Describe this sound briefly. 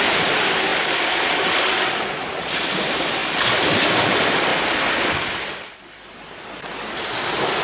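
Ocean surf.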